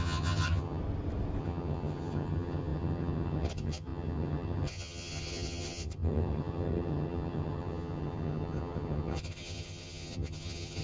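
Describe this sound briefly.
Flux-core wire-feed welder arc crackling as exhaust pipe is tacked and welded to a muffler.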